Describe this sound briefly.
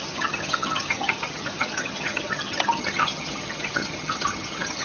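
Aquarium water dripping and trickling: a continuous patter of small splashes, over a faint steady hum.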